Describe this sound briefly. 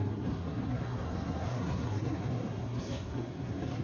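Diesel-hauled passenger train pulling slowly into a station at close range: the locomotive goes by.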